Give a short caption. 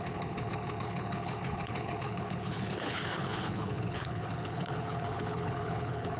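Motorboat engine running steadily, a continuous drone as the wooden boat cruises along the river.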